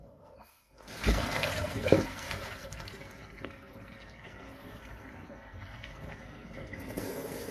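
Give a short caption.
Pull-out kitchen faucet spray head running water into a plastic tub in a stainless-steel sink, rinsing it out.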